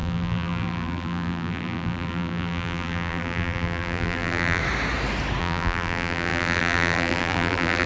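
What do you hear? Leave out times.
Motorcycle engine running steadily while riding, with wind rushing over the microphone.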